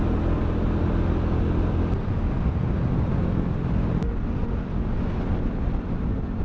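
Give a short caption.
Royal Enfield Classic 350 single-cylinder engine running on the road, under a strong rush of wind noise while riding at speed.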